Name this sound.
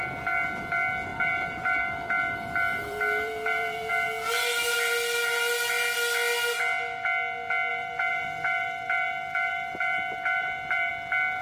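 crossing bell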